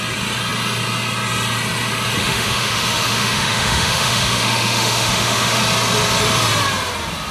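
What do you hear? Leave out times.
Mahindra Bolero pickup's diesel engine revving under load on a climb.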